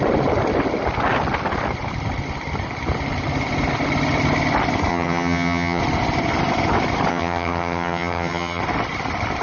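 1970 Moto Guzzi Ambassador's air-cooled 757 cc V-twin, its engine rebuilt, idling steadily, with a few brief clicks.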